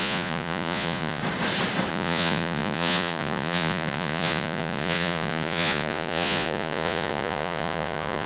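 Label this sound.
steam locomotive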